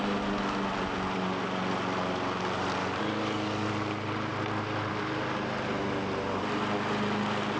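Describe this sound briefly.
Walk-behind rotary lawn mower's small single-cylinder engine running steadily while cutting grass, fuelled with brake parts cleaner. Its note steps to a different pitch a few times.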